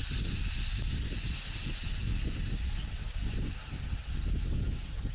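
Baldwin narrow-gauge steam locomotive hissing steadily as it vents steam, over a low, uneven rumble.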